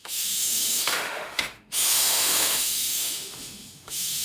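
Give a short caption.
A WLToys K969 mini RC drift car driven in short throttle bursts.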